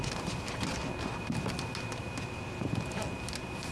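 A few faint footsteps, sparse and uneven, over a steady faint high-pitched whine.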